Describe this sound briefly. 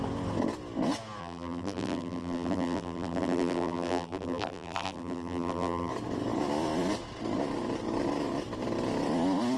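Suzuki RM125 two-stroke dirt bike engine being ridden hard on a rough trail, its pitch rising and falling again and again with throttle and gear changes. A few sharp knocks stand out over the engine.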